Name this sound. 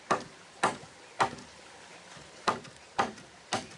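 machete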